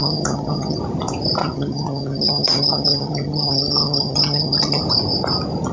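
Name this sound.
insect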